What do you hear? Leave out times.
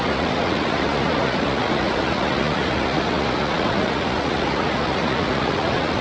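A steady, even rushing hiss with no distinct events.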